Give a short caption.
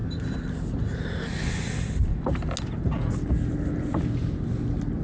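Low rumble of wind and water around a small fishing boat, with a faint steady hum. A few light clicks and two brief hisses come from a spinning rod and reel being cast and reeled in.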